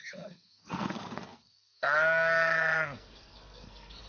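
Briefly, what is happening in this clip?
Farm animals calling one after another.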